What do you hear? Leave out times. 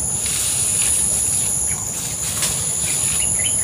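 A steady, high-pitched insect chorus with two shrill drones, the higher one pulsing on and off. Now and then there are short rustles and snaps of leaves and twigs as rambutan fruit clusters are pulled from the tree.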